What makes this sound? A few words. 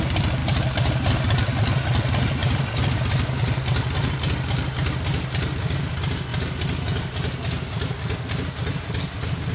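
motorcycle engine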